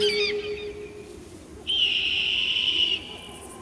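A few quick warbling chirps, then a high, steady whistle-like tone held for just over a second, starting about two seconds in.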